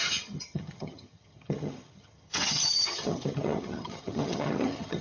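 Crockery breaking: a few knocks, then a sudden sharp crash about two and a half seconds in, followed by more clattering.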